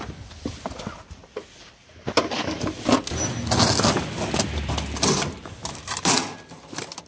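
Cardboard packing being pulled and shuffled against metal equipment cases: a busy run of rustling, scraping and light knocks. Near the end a short vocal sound, a person's voice.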